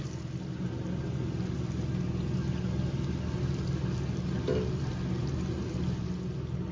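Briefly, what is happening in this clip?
Vegetables frying in a metal skillet over a gas burner, sizzling, with three sharp clinks of a metal spoon against the pan, over a steady low hum.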